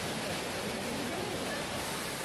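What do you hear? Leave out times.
Waterfall's steady rush of water pouring over rock, loud and even throughout.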